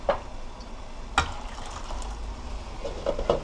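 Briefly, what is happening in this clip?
Pot of milky beef-bone broth boiling with a steady bubbling hiss, with a few sharp clinks of a metal ladle against the pot and a glass measuring cup.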